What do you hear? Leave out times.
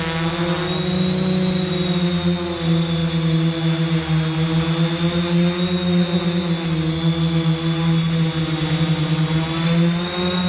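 Motors and propellers of a 3DR X8 coaxial octocopter buzzing steadily, heard from the camera it carries.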